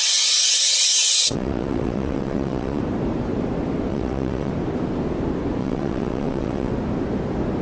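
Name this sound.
rumble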